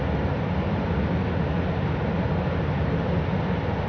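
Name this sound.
machinery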